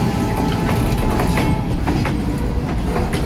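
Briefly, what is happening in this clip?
Loaded freight cars (bulkhead flatcars and a gondola) rolling past close by: a steady rumble of steel wheels with irregular clicks and clanks over the rail joints, and now and then a faint wheel squeal.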